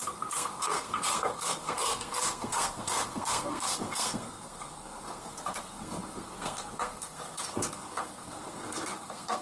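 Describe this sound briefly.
Hand-tool work on a moped.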